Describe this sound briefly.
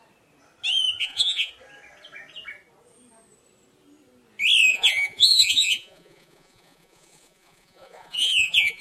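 Male orange-headed thrush singing: five phrases of rapid, varied notes separated by short pauses, the last phrase the longest.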